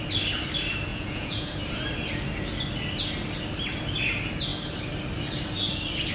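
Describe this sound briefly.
Birds chirping: many short, high calls overlapping thickly, over a steady low hum.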